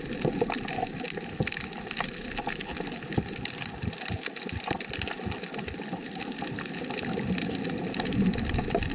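Underwater coral-reef ambience: a steady crackle of many irregular sharp clicks over a low water hiss, the crackle typical of snapping shrimp on a reef.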